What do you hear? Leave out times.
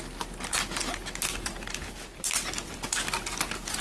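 Clear plastic doll packaging being handled and pulled free: irregular small clicks, ticks and crinkles of stiff plastic under the fingers.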